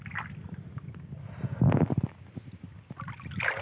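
Shallow muddy water sloshing and splashing as a hand gropes inside a bamboo polo fish trap and draws out a fish, with a loud sudden splash or thump about two seconds in and another splash near the end, over a low rumble.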